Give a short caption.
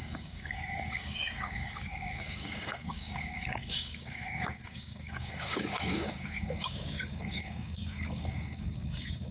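Insects droning.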